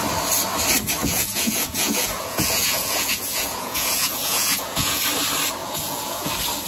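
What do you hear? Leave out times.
Henry cylinder vacuum cleaner working over a van's carpet: a steady rush of air with the nozzle scraping and knocking as it picks up sandy grit.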